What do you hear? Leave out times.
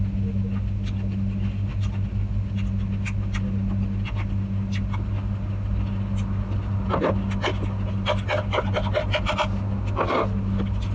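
Metal spoon clinking and scraping against plastic bowls while scooping and mixing a salad.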